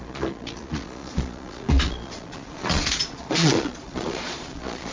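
A few scattered knocks and bumps in a quiet small room, typical of someone moving about and fetching something.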